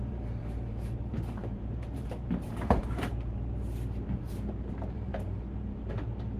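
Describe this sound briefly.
Kitchen handling sounds: scattered light clicks, knocks and rustles.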